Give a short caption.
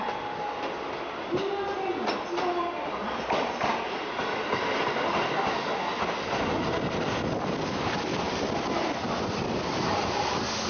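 Tobu 8000 series electric commuter train pulling into the station, its wheels running over the rail joints and points.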